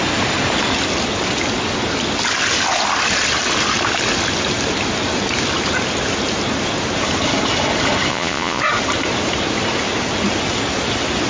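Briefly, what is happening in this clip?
Water splashing and trickling in several short spells over a steady rush of background noise, with a few sharp knocks.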